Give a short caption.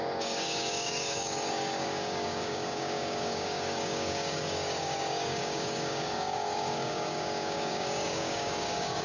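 Compressed-air gravity-feed spray gun spraying paint: a steady hiss of air and atomised paint over a steady hum.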